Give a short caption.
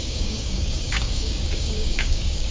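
Steady high-pitched insect drone in warm outdoor air, over a low rumble.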